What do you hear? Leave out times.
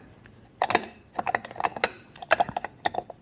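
Metal magneto parts clicking and knocking together as the oiled rotor shaft is pushed through the John Deere Model E magneto housing and the housing is handled on the bench. An irregular run of light clicks and knocks.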